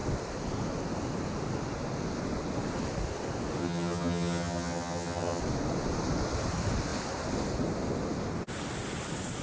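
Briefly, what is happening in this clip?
Loud, steady rush of class IV whitewater rapids heard up close from a packraft running them, with wind buffeting the microphone.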